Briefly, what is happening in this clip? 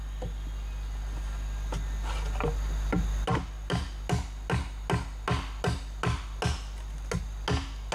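Machete blade chopping into green bamboo poles.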